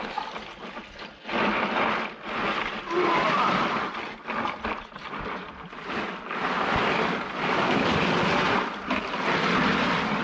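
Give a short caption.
A giant trevally being cleaned: long uneven stretches of noisy rushing and scraping.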